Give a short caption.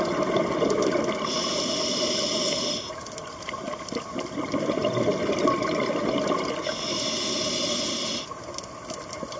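Scuba diver breathing through a regulator.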